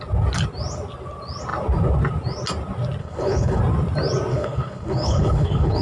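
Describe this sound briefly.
Close-up chewing and mouth sounds of someone eating stewed milkfish by hand, with a few sharp smacks.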